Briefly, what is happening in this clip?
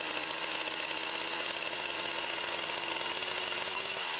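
Two-stroke chainsaw running, its engine pitch dipping and swinging back up several times.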